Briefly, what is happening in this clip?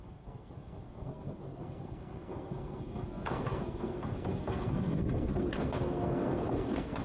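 Train passing close by.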